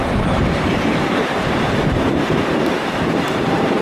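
Wind buffeting the microphone: an irregular, gusty rumble that rises and falls.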